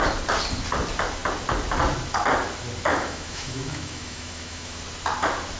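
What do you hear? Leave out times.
Two table tennis rallies: the ball clicks sharply off the paddles and the table in quick alternation.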